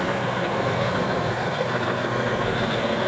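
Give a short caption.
Diesel engines of a passing loaded container barge running steadily, over the rush of water along its hull.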